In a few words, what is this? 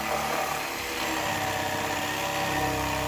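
power saw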